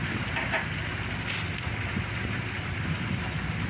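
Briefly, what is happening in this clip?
Steady low rumbling background noise.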